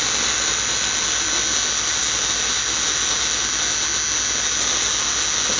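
Plasma-arc lighter's electric arc buzzing steadily against a tea-light wick, with a small handheld fan whirring and blowing on it; in the fan's draught the arc does not light the candle.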